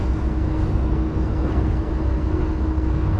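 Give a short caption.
KiHa 11 diesel railcar running, heard from inside the car: a steady low rumble of engine and wheels under a constant hum.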